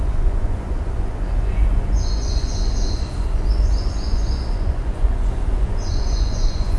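Whiteboard marker squeaking against the board in three strokes of about a second each, the first two back to back and the third near the end, over a steady low background rumble.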